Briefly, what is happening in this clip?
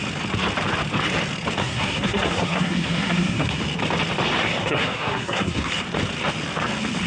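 Mountain bike ridden down a wet, muddy trail: tyres churning over mud and rock with a constant clatter of chain and frame.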